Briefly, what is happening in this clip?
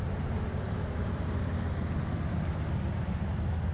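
Steady rumble of highway traffic.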